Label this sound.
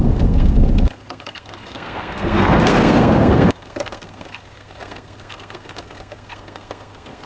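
thunderstorm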